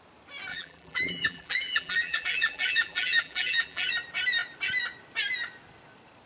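Juvenile gull calling: a quick run of about a dozen repeated, rising-and-falling calls lasting about five seconds, the begging call of a young gull after food.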